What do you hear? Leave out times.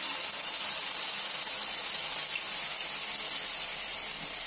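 Egg malpua batter hitting hot oil in a frying pan.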